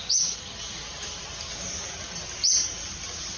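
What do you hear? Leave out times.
Forest birds calling.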